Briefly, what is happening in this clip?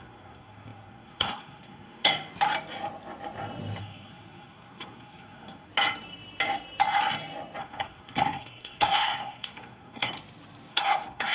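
Spatulas knocking and scraping against a non-stick frying pan as potato chunks are turned and lifted out of shallow oil, over a light sizzle of frying.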